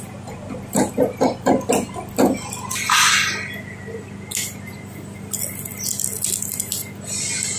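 Close-up eating sounds of raw green banana dipped in chili sauce being bitten and chewed: a run of about six rhythmic chewing strokes, a breathy hiss, then a few crisp crackling bites.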